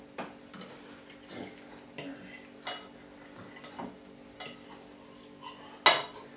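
A spoon scraping and tapping on a ceramic plate of food: a scatter of light clicks, with one sharper clink about five and a half seconds in.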